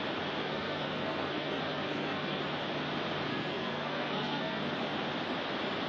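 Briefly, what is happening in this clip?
Steady rushing noise of a docked cruise ship's ventilation and machinery.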